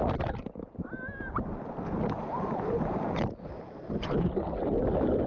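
Water splashing and gurgling around a camera as it dips in and out of the water under a pool's spray. There is a short high squeal about a second in.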